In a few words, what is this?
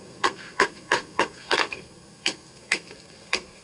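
hammer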